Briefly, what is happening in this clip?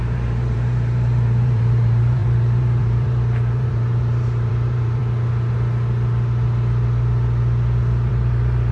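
Steady low mechanical hum with an unchanging pitch, like an engine or machine running.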